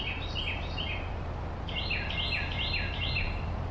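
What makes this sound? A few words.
bird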